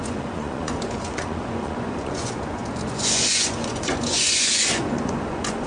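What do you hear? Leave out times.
Stanley Bailey No. 7 plane iron in a honing guide being rubbed back and forth on 220-grit wet/dry sandpaper over glass, to regrind the bevel. Each stroke makes a rasping scrape.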